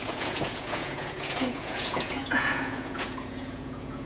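Water sloshing and splashing in an inflatable birth pool as hands and bodies move through it, in short irregular splashes.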